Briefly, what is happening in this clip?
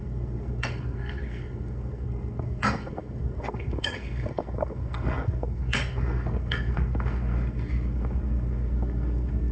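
A metal spoon clinking against a bowl as a toddler scoops mush: a handful of sharp, scattered clinks.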